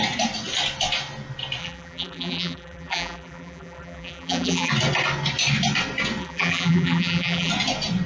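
Typing on a computer keyboard: quick runs of keystrokes, a lull about one and a half seconds in broken by one sharper click, then fast typing again.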